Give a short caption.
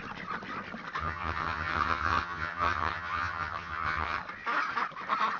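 A flock of domestic ducks and geese quacking and honking without pause.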